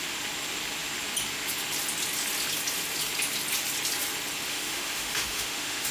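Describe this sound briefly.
Karaage deep-frying in a wide pan of oil.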